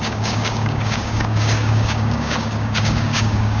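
Footsteps on dry, dormant zoysia grass, about two or three steps a second, over a steady low hum.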